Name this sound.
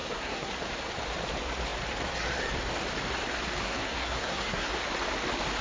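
waterfall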